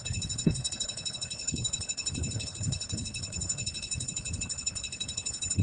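Level crossing warning bell ringing with rapid, even strokes while the crossing is active.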